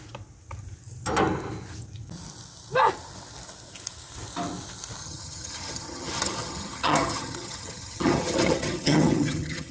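Fish grilling over charcoal in a wire basket, with a faint sizzle and crackle. A few short, sharp knocks or clatters cut through it, the loudest about three seconds in and again near the end.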